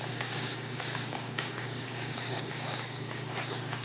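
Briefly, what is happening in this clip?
Young boxer puppies nursing: soft irregular suckling clicks, snuffles and scratchy rustling against the bedding, over a steady low hum.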